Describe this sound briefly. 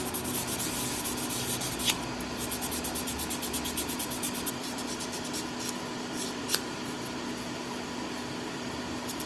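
Sandpaper rubbing against a small plastic model part in quick, fine scratchy strokes, over a steady background hum, with a couple of small clicks.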